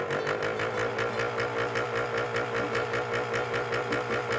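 Motorcycle engine idling with a fast, even beat, steady throughout.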